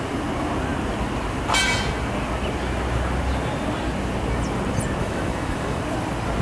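Steady outdoor background noise with a low rumble. About a second in there is one brief high-pitched squeal, and a few faint high chirps follow later.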